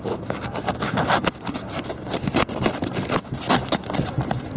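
Fireworks crackling: many sharp, irregular pops and snaps in quick succession, the sound of crackling stars bursting in the air.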